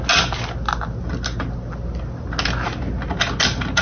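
Scattered small clicks and taps of hand-fitted parts: a suspension support piece being handled and seated against a scooter's rear suspension. There is one sharper click just after the start and a cluster of several near the end.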